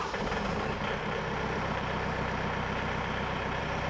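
John Deere compact tractor's diesel engine idling just after starting, settling into a steady idle about a second in.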